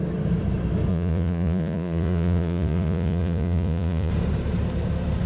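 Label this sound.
truck engine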